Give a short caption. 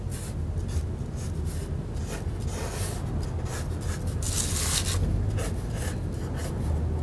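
Pencil scratching on watercolor paper in many short, sketchy strokes, drawing a dark outline.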